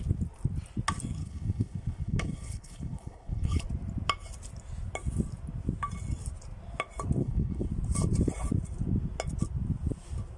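Wooden spatula scraping and knocking fried onions and mushrooms out of a frying pan into a plastic bowl, with short ringing taps on the pan about once a second. Under it, a gusty low rumble of wind on the microphone.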